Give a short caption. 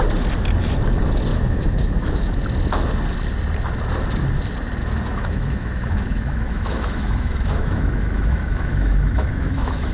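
Small boat's outboard motor running steadily across open water, with a low rumble and a thin steady whine. Wind buffets the microphone and there are occasional knocks of the hull on the waves.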